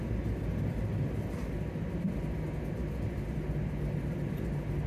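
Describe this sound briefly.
Streetcar running along its tracks, heard from on board: a steady low rumble with a faint motor whine that rises and falls in pitch, and scattered clicks and knocks from the wheels and car body.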